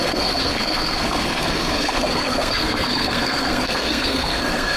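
Steady trickling of running water, with a thin high-pitched tone held through it.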